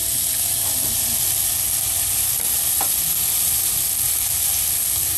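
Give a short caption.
Ribs sizzling steadily on the grate of a Chefman electric indoor grill, with a few light clicks from metal tongs turning them.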